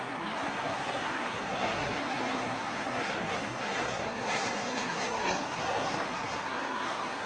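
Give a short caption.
Boeing 737-700 airliner on final approach passing close by, its CFM56-7B turbofan engines giving a steady rushing jet noise at approach power.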